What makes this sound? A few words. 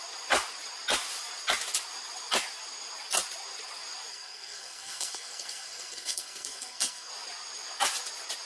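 chopping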